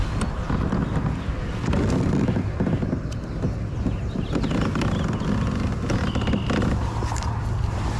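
Scattered clicks and knocks from a baitcasting rod and reel being worked from a plastic kayak while a hooked bass is reeled in, over a low steady rumble.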